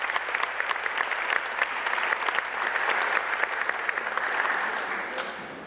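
Audience applauding, many hands clapping at once, fading off near the end.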